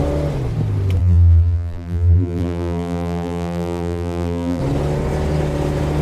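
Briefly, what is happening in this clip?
Suzuki 4x4's engine revving hard and falling back several times as the wheels spin in deep mud, heard from inside the cab. The vehicle is stuck and cannot climb out under its own power.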